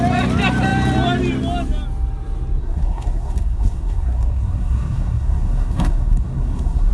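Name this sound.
car engine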